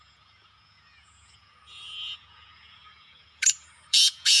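Caged black francolin calling: a sharp click note followed by two loud, harsh, grating notes near the end. A short faint call is heard about two seconds in.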